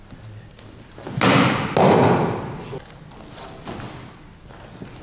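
Two loud thuds about half a second apart, each with a short echo: a body and arm slapping the mat in an aikido breakfall as the partner is thrown.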